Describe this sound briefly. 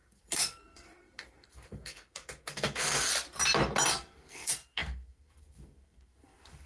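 Cordless impact driver run in several short bursts.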